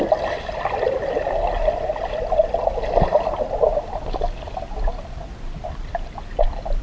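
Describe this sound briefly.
Underwater river sound picked up through a GoPro's waterproof housing: a muffled, continuous gurgling rush of moving water.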